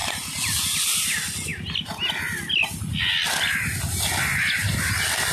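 Dry wheat stalks rustling and crunching as they are gathered and cut by hand, with birds calling in short chirps and harsher caws over it.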